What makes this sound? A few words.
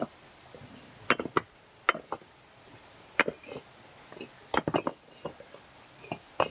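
knocking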